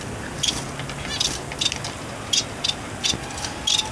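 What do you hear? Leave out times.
Small caged finches calling with short, high chirps, scattered irregularly and coming in quick clusters now and then.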